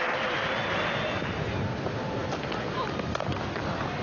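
Steady hum of a cricket crowd in the stands, with a few sharp cracks late on, the loudest being a cricket bat striking the ball for a four.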